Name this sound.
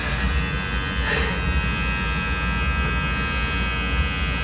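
hair clipper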